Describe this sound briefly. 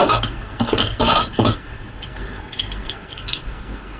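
Metal clanks and scraping as an aluminium pressure cooker's lid is twisted free and lifted out of the pot.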